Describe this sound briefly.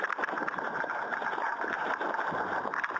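Water rushing and splashing along the hull of a Hurricane 1000 RC sailing yacht under way, picked up close by a camera mounted on its deck, a steady hiss full of small crackling slaps.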